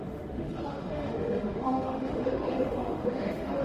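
Indistinct overlapping voices and chatter echoing in a large hall.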